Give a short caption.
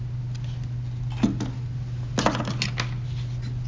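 Small clicks, taps and rubbing from hand assembly of a robot dog kit: a hex screwdriver working screws into the plastic body and the plastic frame parts being handled.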